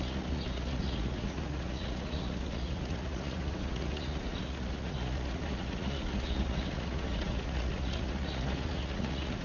Heinrichstraße, Hameln, Germany - WET SNOWNING & BIRD SINGING (Recorded from inside the car)
It's a kind of wet snow recording from inside a car. A mix of rain and snow, what is also well heard in the recording. While I was recording the snow also bird were pretty loud, which are well heard in the mix.
TASCAM DR100-MKIII
MikroUSI Omni Directional Microphones
Landkreis Hameln-Pyrmont, Niedersachsen, Deutschland, 9 March